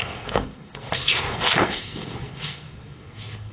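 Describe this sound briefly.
Paper page of a spiral-bound sketchbook being handled and turned.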